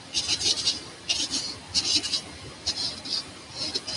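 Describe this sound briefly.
Paintbrush stroking oil paint onto a canvas.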